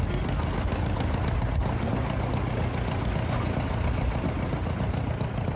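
A small fishing boat's motor running steadily at low speed as the boat moves off across calm water, a low hum. There is one brief knock about one and a half seconds in.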